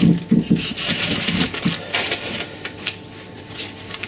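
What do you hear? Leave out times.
Paper tissue rustling as it wipes over an air compressor's freshly wet-sanded cylinder head, with scattered light clicks of the part and tools on the bench.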